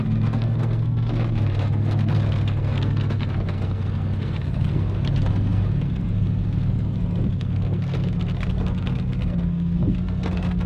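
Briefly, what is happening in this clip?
Rain falling on a Toyota truck's windshield and roof, heard inside the cab, over a low engine drone that shifts pitch a couple of times as the truck drives.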